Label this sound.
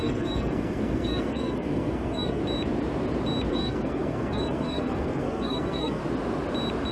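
drone controller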